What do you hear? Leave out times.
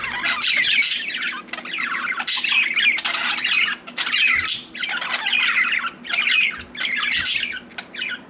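Budgerigar chattering and warbling non-stop, the run of chatter broken by many sharp clicks and squawks.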